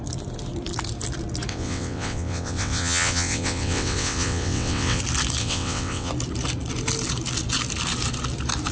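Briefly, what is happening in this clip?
Aluminium foil being crinkled and torn open by hand as it is unwrapped from a small toy car.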